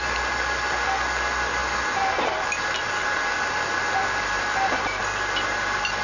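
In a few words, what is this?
shop machinery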